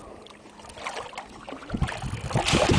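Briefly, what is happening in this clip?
Hooked redfish thrashing and splashing at the water's surface beside the boat.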